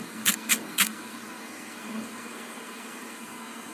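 Four quick clicks within about a second: taps entering a four-digit PIN on a smartphone keypad, over a steady low room hum.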